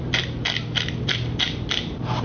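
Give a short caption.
A kitchen knife knocking on a plastic cutting board.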